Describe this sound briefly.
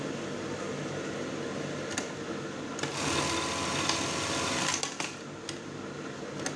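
Brother 814 industrial buttonhole machine sewing a test buttonhole. Its motor hums steadily.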